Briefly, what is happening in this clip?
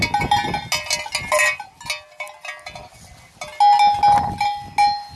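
A sheep's metal bell (cencerro) clanking in irregular bursts as the animal moves about.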